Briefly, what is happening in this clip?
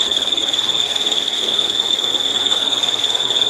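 Steady, unbroken high-pitched insect trilling, with a few faint brief chirps over it.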